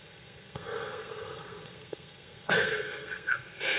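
A woman's breathing and vocal noises, not words: a soft drawn-out breathy sound from about a second in, then a sudden sharp cough-like burst near three seconds, and a short hissing exhale near the end.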